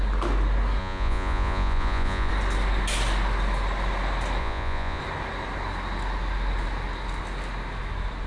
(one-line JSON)
{"title": "lech, arlberg, mountain gondola", "date": "2011-06-08 09:50:00", "description": "The Lech-Oberlech mountain Gongola ground station recorded in the early afternoon in winter time. The sound of the engine taht moves the steel rope, som passengers entering the hall passing the cashier, A Gondola arriving.\ninternational sound scapes - topographic field recordings and social ambiences", "latitude": "47.21", "longitude": "10.14", "altitude": "1441", "timezone": "Europe/Vienna"}